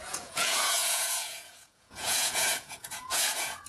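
Cut baby octopus sliding from a ceramic bowl into a steel pot of water for blanching, a rush of about a second and a half, then wooden chopsticks stirring and scraping through the octopus in the pot in short repeated strokes.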